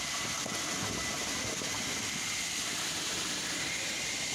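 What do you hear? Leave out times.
Concrete pump running: a steady mechanical hiss with a constant high whine as concrete is pushed through the steel delivery pipeline.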